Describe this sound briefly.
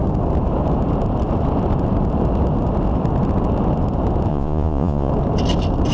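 Loud steady rush of airflow and motor noise picked up by the onboard camera of a radio-controlled model aeroplane in flight, with short runs of faint crackling clicks.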